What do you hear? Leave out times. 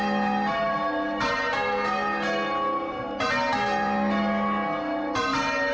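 A ring of six church bells, tenor 9–0–0 in A♭, being change-rung, heard close up in the bell chamber: a fast, even stream of overlapping strikes.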